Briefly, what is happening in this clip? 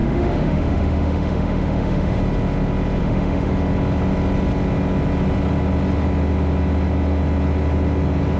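Pipistrel Virus light aircraft's Rotax 912 flat-four engine and propeller, heard inside the cockpit. It runs at low power.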